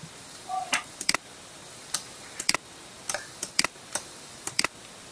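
Computer mouse button clicking while handwriting on-screen: a dozen or so short, sharp clicks at irregular intervals, several in quick double pairs.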